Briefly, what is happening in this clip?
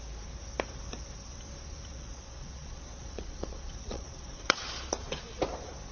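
Cricket bats and balls knocking in practice nets: about a dozen sharp cracks at uneven intervals. Under them runs a steady high insect drone.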